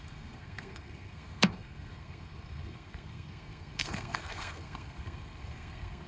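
A small smallmouth bass splashing into the river as it is tossed back, a short splash about three and a half seconds in. Earlier, about one and a half seconds in, a single sharp knock, the loudest sound, over a steady low rumble.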